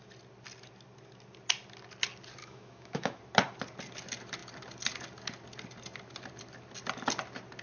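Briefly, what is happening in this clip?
Irregular small clicks and taps of a folding multi-tool screwdriver being handled and worked on screws in a laptop's plastic chassis, with a few sharper clacks.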